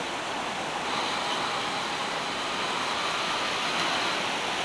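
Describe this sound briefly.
Steady outdoor background hiss with no clear events, and a few faint short tones in it.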